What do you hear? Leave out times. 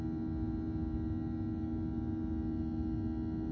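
Boeing 737-800's CFM56-7B turbofan engines at climb power, heard from inside the cabin beside the engine: a steady drone of several even hums over a deep rumble.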